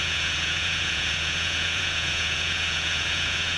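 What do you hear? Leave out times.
Cessna 172's piston engine and propeller droning steadily in flight, under a loud, even rush of wind hiss.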